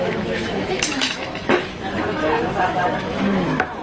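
Café dining-room sound: other diners talking, with several sharp clinks of dishes and cutlery, the sharpest just before the end.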